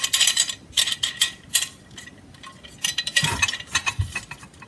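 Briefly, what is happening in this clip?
Stainless steel exhaust tips with carbon-fibre sleeves and bolted swivel clamps being handled: irregular metallic clinks, rattles and scrapes.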